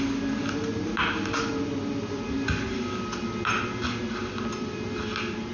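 Chef's knife dicing tomatoes on a wooden cutting board: a handful of sharp, irregular knocks of the blade against the board. The two loudest come about half a second in and a couple of seconds later.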